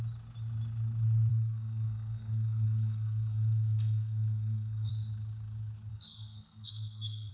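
A bird calling: a run of short, falling high chirps starting about four and a half seconds in and coming faster toward the end, over a steady low hum.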